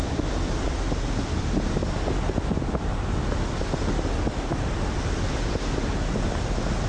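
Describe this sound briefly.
A car driving at a steady speed: a constant rush of wind on the microphone and road noise, over a heavy low rumble.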